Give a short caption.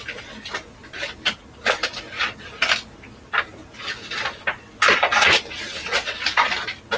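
Irregular clatter and rustling of items being handled and moved about on a wooden shelf, short knocks and scrapes at uneven intervals.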